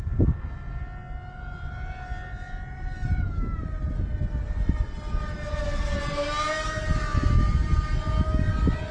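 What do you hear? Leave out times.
Brushless electric motor and propeller of a small RC foam jet-style plane whining in flight. The whine is held steady.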